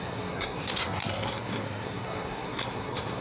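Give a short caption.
A stickerless Xin Lexin 3x3 speedcube being turned fast by hand: quick runs of plastic clicks and clacks from the layer turns, broken by short pauses, over a steady background hiss.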